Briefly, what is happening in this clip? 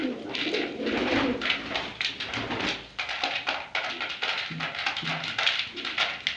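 Domestic pigeons cooing in repeated low phrases while the flock pecks at corn kernels in a feed dish, with many quick clicks of beaks on grain.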